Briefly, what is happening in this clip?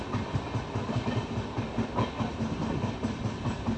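Passenger train running on the rails, heard from aboard: a steady rumble with wheels clattering over the rail joints, growing gradually quieter as the train slows on its approach to a station.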